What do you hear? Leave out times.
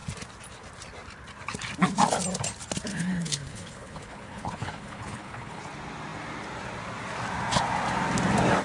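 Two dogs play-wrestling.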